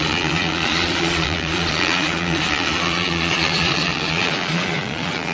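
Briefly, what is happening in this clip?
Corn-snack production line machinery running steadily: a constant low motor hum under a continuous rushing, rattling noise from the rotating stainless-steel drum tumbling corn snack sticks.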